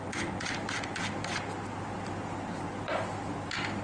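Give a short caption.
Small metal and plastic parts being handled and threaded together: a thread adapter and an atomizer screwed onto an e-cigarette phone case, giving irregular sharp clicks and short scrapes.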